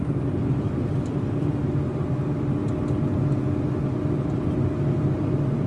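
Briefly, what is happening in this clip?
City street traffic: a steady hum of vehicle engines.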